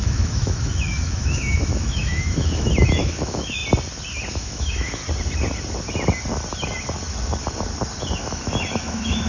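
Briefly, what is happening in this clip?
Rural evening ambience: a steady high insect chorus, with short clustered chirps repeating through most of it and a low rumble of wind.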